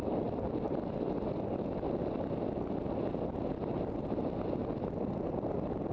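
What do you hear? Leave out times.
Steady wind rush over the microphone of a moving motorcycle, with the Honda CB400 Super Bol d'Or's inline-four engine running underneath at an even pace.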